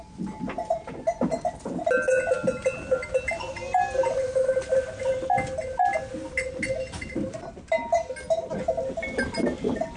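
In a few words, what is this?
goat bell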